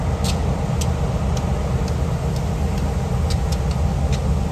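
Diesel locomotive engine rumbling low and steady as the train approaches slowly, with scattered light clicks over it.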